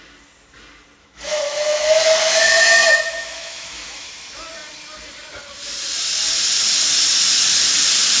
Steam train, Branik Station, Praha-Braník, Praha, Czechia - Steam train, Branik Station